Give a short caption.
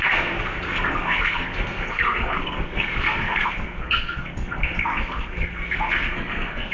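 Bathwater sloshing and splashing in a filled tub as a person moves about in it fully clothed, with dripping as the boots are lifted out of the water.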